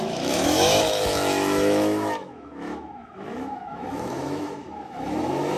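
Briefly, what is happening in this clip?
Dodge Charger's engine revving hard, its pitch sweeping up and down again and again, with tires squealing as the car spins donuts in a burnout.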